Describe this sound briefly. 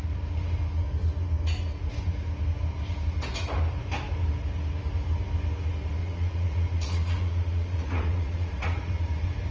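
Steady low hum of a workshop dust extractor running.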